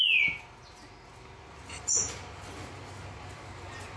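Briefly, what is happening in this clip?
Several caged songbirds calling.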